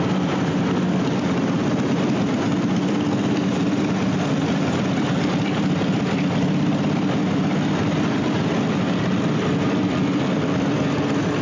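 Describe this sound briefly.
Small garden tractor engines running as a line of the tractors drives past one after another, several engine notes overlapping in a steady hum.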